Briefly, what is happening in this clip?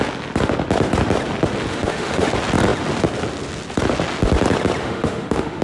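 Fireworks going off all around: a dense barrage of overlapping bangs and crackles from shells and firecrackers, one after another.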